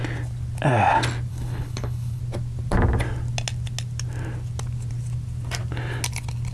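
Vintage LEGO bricks clicking and knocking as they are handled and pressed together by hand, in many small irregular clicks with a louder knock about three seconds in. A short falling hum of a voice about a second in.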